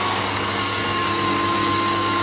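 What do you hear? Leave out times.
Electric drill in a drill stand, a carbide-tipped multi-purpose bit boring through a hardened steel file.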